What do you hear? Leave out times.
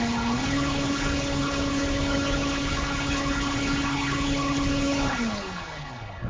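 Turnigy SK4250 650KV brushless outrunner motor turning an 11x7 propeller at full throttle on a 4S battery, about 8,500 rpm.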